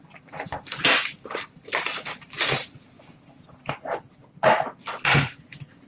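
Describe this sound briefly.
Unboxing a hockey card box: the metal tin and the inner box are opened and handled, making a scatter of irregular clicks, knocks and rustles.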